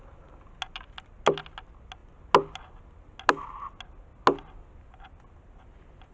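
Footsteps through dry leaf litter and twigs: sharp cracks and snaps, four loud ones about a second apart in the middle, with lighter crunches and leaf rustles between.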